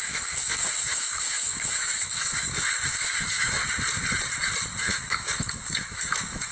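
Wooden spoon scooping and stirring dry white sesame seeds mixed with passion fruit in a glass bowl, a dense gritty rustle of many small crackles, together with close-miked chewing of the seeds.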